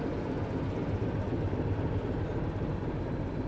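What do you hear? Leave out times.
Class 73 electro-diesel locomotive passing slowly at close range, running on its diesel engine.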